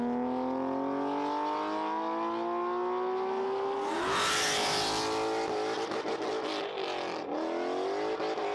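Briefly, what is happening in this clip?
Sports cars accelerating hard past one after another, their engines revving up in long rising sweeps, with a sudden drop in pitch at an upshift. A red Porsche 911 pulls away first and a Mercedes-AMG C63 coupe later.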